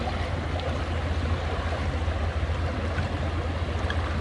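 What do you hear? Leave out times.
Water rushing and gurgling along a boat's hull while it moves through a strong tidal current, over a steady low drone.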